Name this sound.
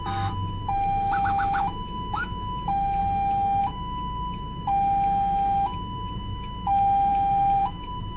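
ambulance siren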